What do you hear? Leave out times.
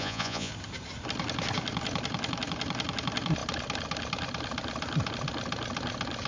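Miniature model pumping steam engine running on compressed air, with a rapid, even clicking beat.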